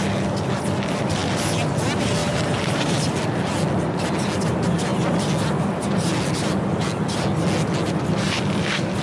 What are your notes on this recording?
Weird interference with my recording - not sure how this happened.. this recording was made as I moved around the park spaced out trying to work out where it was coming from MKH 416, Custom Preamps, H4n